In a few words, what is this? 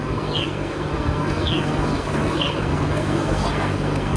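bird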